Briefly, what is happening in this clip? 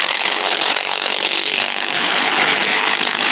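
Several racing go-kart engines running hard as the karts lap the track, a buzzing engine note whose pitch repeatedly rises and falls as they accelerate and back off through the corners.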